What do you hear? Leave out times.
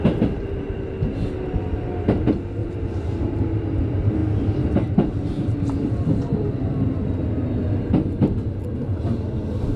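Keikyu 1500-series electric train running, heard from inside the driver's cab.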